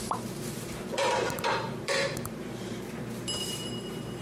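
Kitchen clatter of dishes and utensils being handled: a sharp knock, then two short bursts of clinking and knocking with some ringing. A thin steady high tone sounds for the last second or so.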